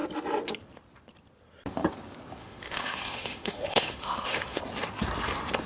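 Close-miked crunching and chewing of a deep-fried breaded pork cutlet, the crisp crust crackling, starting about one and a half seconds in after a short lull.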